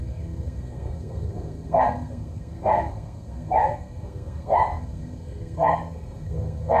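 A dog barking repeatedly, six short barks about a second apart, starting about two seconds in.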